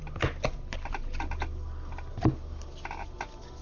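A stack of baseball cards being flipped through by hand: a run of light clicks and taps as the card edges snap past one another, with three sharper clicks among them.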